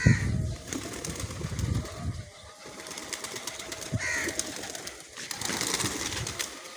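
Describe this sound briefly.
Flock of domestic pigeons cooing.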